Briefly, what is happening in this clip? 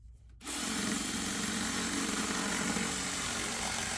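Cordless DeWalt reciprocating saw cutting through black ABS drain pipe.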